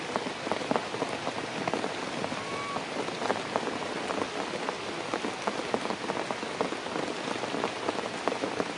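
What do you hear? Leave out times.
Rain falling on forest leaves: a steady, dense patter of drops.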